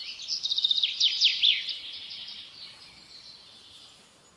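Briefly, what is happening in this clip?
A small songbird singing.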